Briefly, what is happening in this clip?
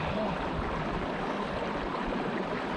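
Shallow creek water running over rocks, a steady, even rush.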